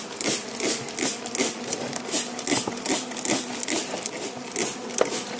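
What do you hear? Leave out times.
Honeybees humming steadily in an open hive.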